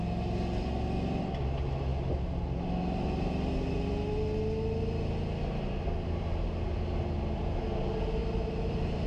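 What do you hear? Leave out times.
Race car engine heard from inside the stripped, caged cabin at track speed. Its pitch climbs under acceleration and drops at each gear change, over steady road and wind noise.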